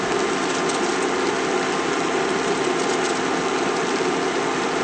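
Steady electrical hum with an even hiss, from a portable countertop burner running under a frying pan of apples.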